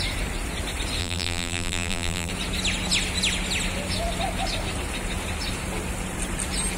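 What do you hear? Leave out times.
Small birds chirping on and off over a steady low hum and background noise.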